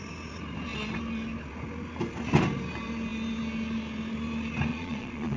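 JCB 205 tracked excavator's diesel engine running steadily while the boom and bucket work in wet mud, with a single sharp knock about two and a half seconds in.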